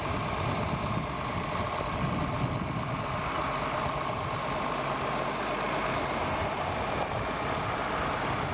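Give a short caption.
John Deere 4440's turbocharged six-cylinder diesel engine running steadily as the tractor moves.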